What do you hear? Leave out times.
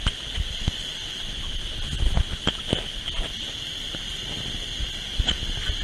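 Small electric water pump of a toy fire truck whining steadily at a high pitch while it drives a thin jet of water, with scattered clicks and knocks throughout.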